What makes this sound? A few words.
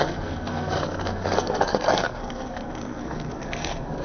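traffic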